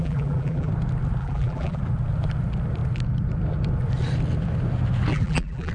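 Party fishing boat's engine droning steadily, with wind on the microphone and scattered clicks from the rod and reel being handled; a sharp knock comes about five and a half seconds in.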